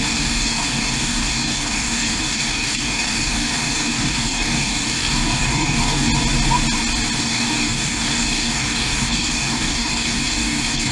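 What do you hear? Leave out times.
Huron KX30 five-axis machining centre moving its rotary table and tilting axis during an RTCP pivot-point setting cycle: a steady hiss with short hums from the axis drives.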